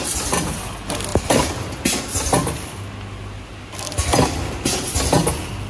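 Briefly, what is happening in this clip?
Liquid and grain pouch packing machine running through its cycle.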